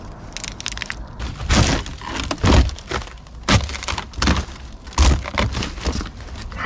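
Rotted boat decking and debris cracking and thudding as a person steps and climbs through a wrecked cockpit: about six loud knocks and breaks in a row, then dry leaves and litter rustling.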